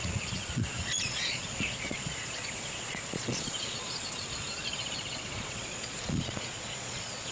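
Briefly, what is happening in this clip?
Outdoor rural ambience with scattered bird chirps and whistles over a steady high-pitched hiss.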